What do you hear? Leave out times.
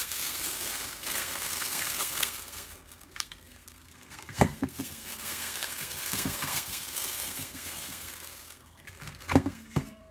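Crinkling and rustling as a head of cabbage and its plastic bag are handled over a stainless steel mixing bowl. Two knocks come through it.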